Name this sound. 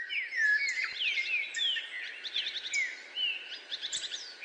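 songbird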